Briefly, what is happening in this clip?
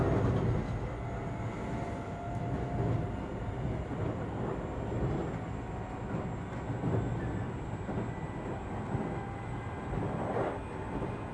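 Keio 8000 series electric train with Hitachi SiC inverters, heard from inside the car while running: steady wheel and rail noise with rail-joint clatter.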